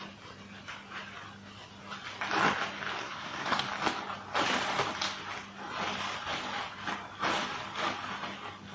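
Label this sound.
plastic wrap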